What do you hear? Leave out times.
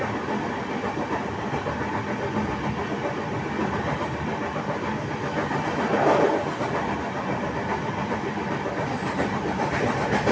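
Express passenger train running at speed, heard from inside the coach: the steady rolling noise of wheels on the track.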